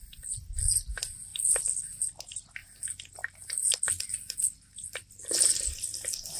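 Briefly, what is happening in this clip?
Cooking and handling sounds: scattered light clicks and knocks.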